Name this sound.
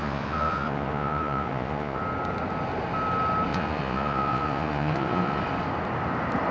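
backup alarm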